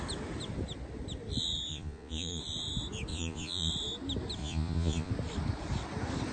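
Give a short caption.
Birds calling: a string of short, high chirps throughout.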